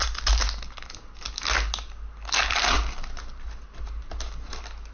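Foil wrapper of a hockey card pack being torn open and crinkled by hand, in several bursts of rustling, the loudest about two and a half seconds in.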